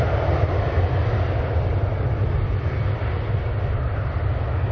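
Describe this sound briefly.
The twin CFM56 turbofan engines of an Airbus A321-211 at takeoff thrust during the takeoff roll.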